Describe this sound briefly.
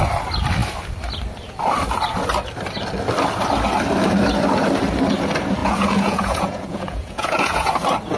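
A plastering trowel scraping and slapping wet plaster onto a house wall in short, repeated strokes.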